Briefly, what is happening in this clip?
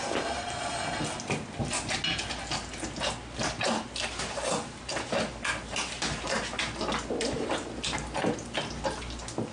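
Metal potato masher mashing soft-boiled peas in an enamel pot.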